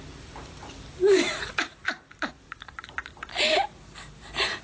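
A woman laughing in several short, loud bursts, with a run of light clicks between the first two.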